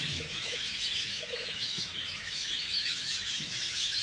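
Birds chirping and squawking in a continuous high-pitched chorus.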